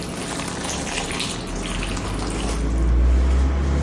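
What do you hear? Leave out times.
Water poured into a glass bowl of cubed aubergine.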